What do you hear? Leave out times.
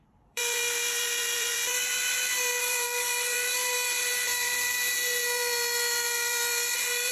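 Handheld rotary tool with a pointed carving burr running at high speed and engraving cedar.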